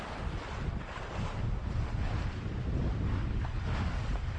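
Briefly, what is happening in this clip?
Strong wind rumbling on the microphone over the rush and splash of water along the hull of a sailboat under sail.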